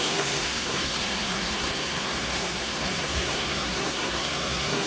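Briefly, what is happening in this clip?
iRobot Roomba robot vacuums (i7 and s9) running over spilled rice: a steady whir and hiss of the suction motor and brushes.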